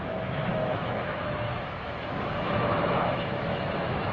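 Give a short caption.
Twin-engine Boeing 777 airliner landing.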